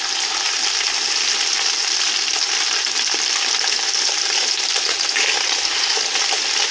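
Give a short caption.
Floured bream fillets frying in hot oil in a frying pan.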